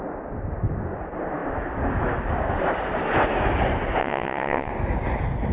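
Jet noise from a Mitsubishi F-2 fighter's single F110 turbofan as it comes round on its landing approach with the gear down. The noise swells to its loudest about three seconds in, then eases a little, with gusty wind rumbling on the microphone underneath.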